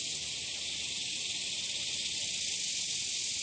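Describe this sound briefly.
Cicada chorus: a steady high buzzing hiss that swells and fades in slow waves.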